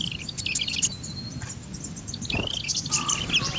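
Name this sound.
bird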